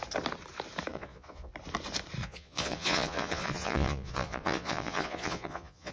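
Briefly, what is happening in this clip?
Plastic courier mailer bag crinkling and crackling in irregular bursts as it is handled and torn open.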